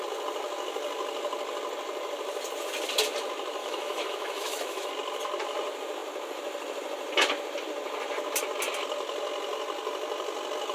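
JCB backhoe loader's diesel engine running steadily while the backhoe arm digs and loads soil, with a few sharp clanks, the loudest about seven seconds in.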